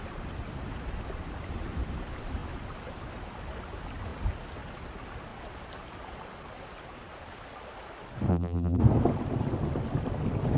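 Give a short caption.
Steady rain with thunder rumbling several times.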